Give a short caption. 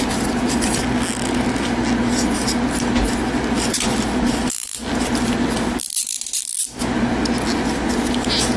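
Hard plastic parts of a transforming robot-hornet figure clicking and rattling as they are handled and moved by hand, in scattered sharp clicks with a few louder snaps, over a steady low hum.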